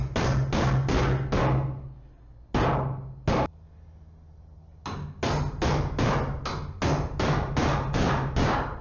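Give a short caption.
Claw hammer nailing a blue plastic electrical box to a wooden wall stud. After a quieter start.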